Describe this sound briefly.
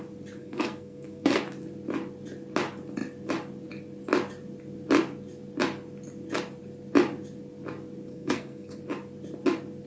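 Dry chunks of jasmine edible clay being bitten and chewed, crisp crunching.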